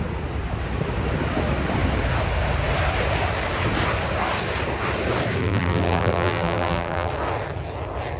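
F-35A fighter's F135 turbofan roaring on takeoff, a dense rush of jet noise that swells as the jet lifts off and passes, loudest about five and a half to six and a half seconds in, then eases as it climbs away.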